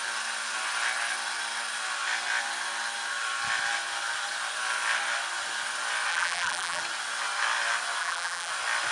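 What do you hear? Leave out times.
Small belt grinder running with an 800-grit polishing belt, a longsword's steel edge held against it: a steady hiss of abrasive on steel over a faint motor hum.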